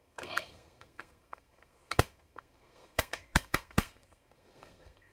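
A series of sharp clicks and taps, about eight in all, with a short scuffing burst about half a second in and the loudest clicks bunched between two and four seconds in. These are small hard objects (a screwdriver and screws) being handled and set down on a laptop's plastic bottom case and the desk.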